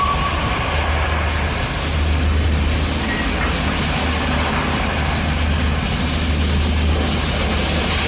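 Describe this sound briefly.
WP-class steam locomotive approaching with its train.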